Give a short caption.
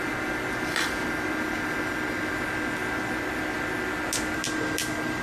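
A metal spoon clinks sharply against a stainless steel tray while a candied apple is dusted with powder: one clink.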